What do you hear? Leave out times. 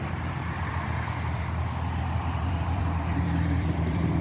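A motor vehicle's engine running steadily at low speed.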